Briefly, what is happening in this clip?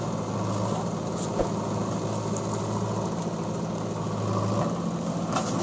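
Diesel engines of a JCB 3DX backhoe loader and tractors running steadily while the backhoe digs and loads earth.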